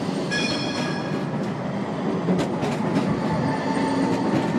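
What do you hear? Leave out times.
Porto Metro light-rail train approaching and passing close by, its running noise building as it nears.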